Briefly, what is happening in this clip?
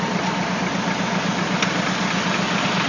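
Heavy Volvo truck's diesel engine running at low revs while it crawls forward hauling a whole house on a trailer. It is a steady low throb that grows slowly louder as the truck approaches.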